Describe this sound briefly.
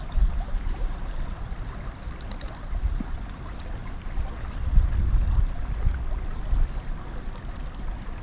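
Shallow water flowing and trickling steadily along a rocky bank, with wind rumbling on the microphone now and then.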